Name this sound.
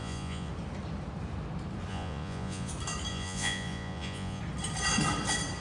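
weight plates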